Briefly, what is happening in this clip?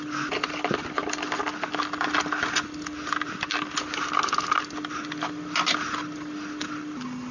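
Irregular small clicks, taps and scrapes of a screwdriver and wires being worked into a relay module's screw terminals, over a faint steady hum.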